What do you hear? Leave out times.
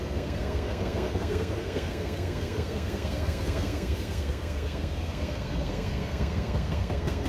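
Heavy freight train rolling past at speed: a steady low rumble of cars and wheels on the rails.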